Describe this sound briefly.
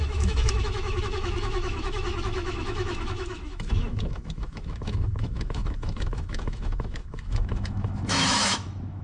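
Starter motor cranking a 1986 Chevrolet Monte Carlo's engine, which does not fire.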